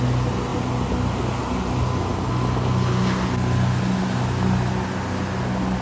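A low steady hum over the wash of ocean surf, with a brief swell of surf noise about three seconds in.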